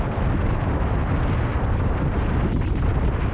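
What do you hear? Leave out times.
Heavy wind buffeting on a GoPro Hero 10's microphone, mixed with water rushing and spraying past a slalom windsurf board planing at speed. The noise is steady and loud.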